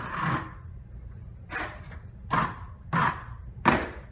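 Metal drywall taping knife swiped against a textured ceiling, spreading and blending joint compound for a skip-trowel texture match, in a series of short scraping strokes.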